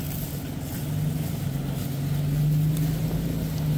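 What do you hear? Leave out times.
Off-road SUV engines idling and moving slowly on a dirt track, a steady low hum.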